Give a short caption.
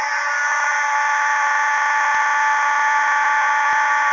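Simplex 2901-9806 fire alarm horns sounding continuously with a loud, steady buzzing tone and no pulsing: the system is in alarm after a pull station was activated.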